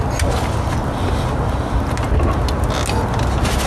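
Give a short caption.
Metal-on-metal clicks as a Ford Focus rear wheel hub is worked by hand onto a splined axle shaft.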